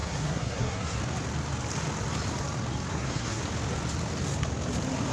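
Steady low rumble of wind on the microphone at the shoreline, with small waves washing in.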